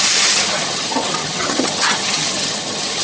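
Shredded paper filler rustling and crackling as a hand digs through a packed box, with one sharper crackle a little past halfway.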